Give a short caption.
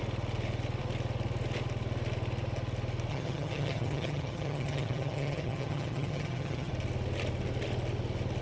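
Honda motor scooter's engine running steadily while being ridden at low speed, with the crunch of tyres on a rough dirt road and occasional short knocks from bumps.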